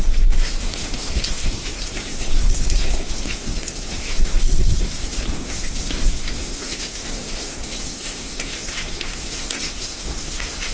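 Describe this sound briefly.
Close handling noise from hands unhooking a small bass from a hollow frog lure: a steady fine crackle and rustle, with a few low bumps against the microphone.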